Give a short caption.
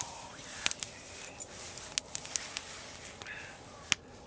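Small wood campfire crackling, with irregular sharp snaps and pops.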